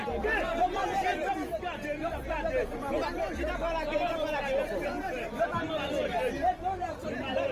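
Several men's voices talking and calling over one another in a busy, continuous chatter.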